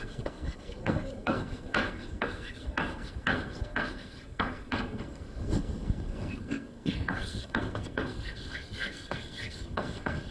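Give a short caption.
Chalk writing on a chalkboard: irregular clusters of sharp taps and short scratchy strokes as each letter and symbol is drawn.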